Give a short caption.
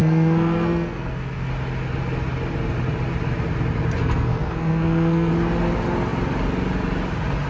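2003 Ford Mustang Mach 1's 4.6-litre DOHC V8 and road noise heard from inside the cabin while driving.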